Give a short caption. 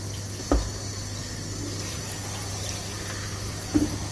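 Kitchen tap running into a stainless steel sink while a plastic cutting board is rinsed and scrubbed under the water. Three sharp knocks stand out as the board is handled against the sink.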